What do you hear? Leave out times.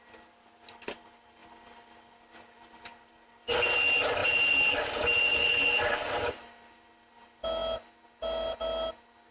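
Homemade two-axis CNC drill press working a wooden board.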